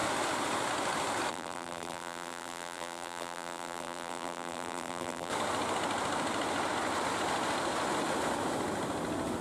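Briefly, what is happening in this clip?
Surf breaking and washing onto the shore: a steady rush of noise that swells a few times.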